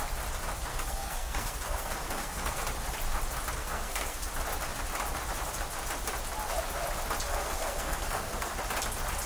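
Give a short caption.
Steady rain pattering on a corrugated metal porch roof and wet ground, with a low rumble underneath.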